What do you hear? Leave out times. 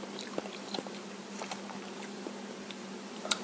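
Soft chewing and wet mouth sounds of eating spoonfuls of ripe papaya, with scattered small clicks and a few sharper ticks, over a faint steady hum.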